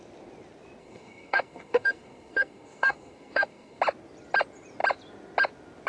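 Nokta Force metal detector giving a target signal: short, identical pitched beeps about two a second, starting about one and a half seconds in, each as the search coil sweeps over a metal target in the ground.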